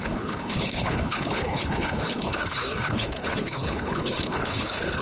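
Hand socket ratchet on a long extension clicking in a rapid, uneven run as it turns a 12 mm bolt into the scooter's swing arm mount.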